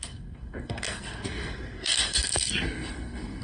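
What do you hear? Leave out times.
Small scattered clicks and taps of a precision screwdriver and fingers working on the screws and parts of a laptop's motherboard.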